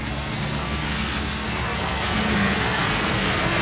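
A trolleybus driving through standing floodwater, its wheels making a steady rushing splash that grows slightly louder.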